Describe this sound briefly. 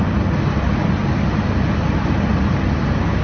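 Steady rushing noise inside a jet aircraft in flight at cruise altitude.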